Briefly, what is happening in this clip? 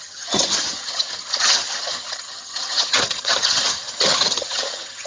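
Oil palm fronds being chopped and cut away by hand.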